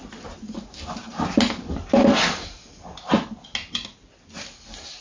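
A dog barking: three short barks, the loudest about two seconds in. Faint small clicks of a screwdriver turning a screw into a metal distributor housing.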